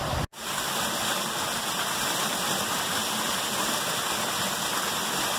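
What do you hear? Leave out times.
Small creek waterfall pouring between boulders into a pool: a steady rush and splash of water.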